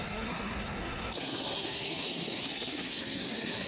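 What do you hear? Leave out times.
Black Hawk helicopter's engine and rotor running close by, a loud steady noise.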